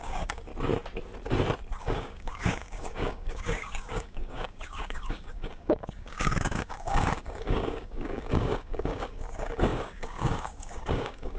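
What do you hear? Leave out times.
A person biting and chewing layered ice bars: continuous crunching and crackling of ice between the teeth, with sharp bites coming close together all through.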